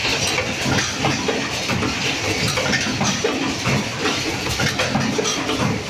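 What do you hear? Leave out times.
Lens wet-wipe making and packing machines running in a production hall: a loud, steady, dense mechanical clatter of many fast, repeating strokes.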